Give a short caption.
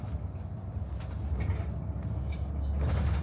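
City bus on the move, heard from inside.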